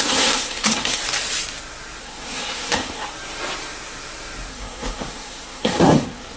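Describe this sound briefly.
Hands handling a cardboard model-kit box and its bagged plastic parts.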